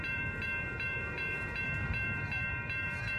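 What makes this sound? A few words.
crossing bell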